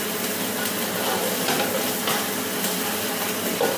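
Chopped onions and garlic sizzling in oil in a black two-handled pan as a spatula stirs them, with a few short scrapes and taps of the spatula against the pan.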